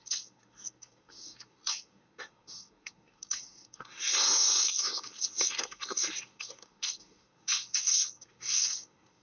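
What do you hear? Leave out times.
Close-up mouth sounds of eating cooked flower crab: a run of short, sharp wet clicks and crunches as the shell and legs are bitten and sucked for meat.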